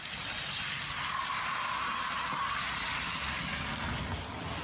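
Volkswagen Jetta's engine running under throttle as the car slides past on asphalt, with a hissing scrape of sliding wheels that swells about a second in and eases near the end.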